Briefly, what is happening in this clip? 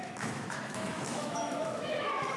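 A basketball bouncing on a gym floor while players run and spectators talk and call out.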